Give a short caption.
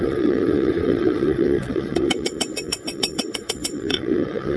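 Propane forge burner roaring steadily.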